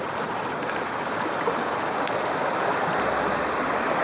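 Steady rush of sea water washing along the shore, an even hiss with no breaks.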